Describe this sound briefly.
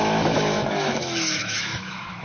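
Drift car's engine revving hard, its pitch rising and falling again and again as the driver works the throttle through the slides, over the constant screech of tyres spinning and sliding on tarmac.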